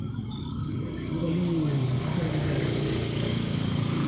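Small motorcycle engine of a mototaxi (motorcycle rickshaw) running close by as it passes, a little louder from about a second in.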